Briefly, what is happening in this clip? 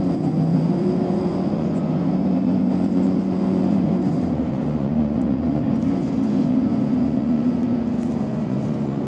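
Mercedes-Benz Citaro G C2 NGT articulated natural-gas bus heard on board. Its six-cylinder gas engine rises and falls in pitch several times as the bus accelerates and eases off.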